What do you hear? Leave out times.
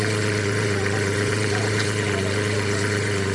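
Lamborghini Veneno's V12 idling steadily.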